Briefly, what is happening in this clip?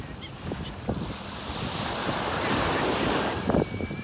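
Waves washing in with wind buffeting the microphone.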